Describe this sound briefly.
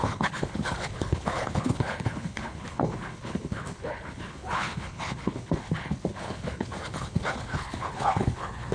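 Hoofbeats of an Appendix Quarter Horse running loose on the dirt of an arena: many irregular thuds that come and go as he passes along the fence.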